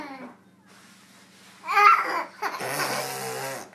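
Baby laughing and squealing in short high-pitched bursts: one falling squeal at the start and another about two seconds in, followed by about a second of hoarse, breathy vocal sound.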